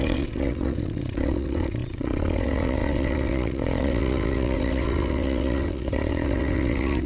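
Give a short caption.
Honda TRX250EX ATV's single-cylinder four-stroke engine running under load while riding, its pitch repeatedly rising and falling with brief dips as the throttle is worked.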